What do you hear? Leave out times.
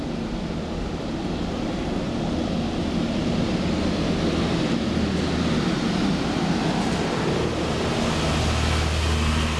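Road traffic running close by.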